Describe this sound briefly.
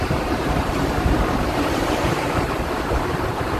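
Steady workshop background noise, like a running fan.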